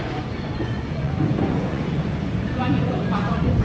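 A steady low rumble with indistinct voices talking faintly behind it.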